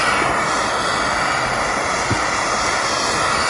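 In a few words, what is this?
gas torch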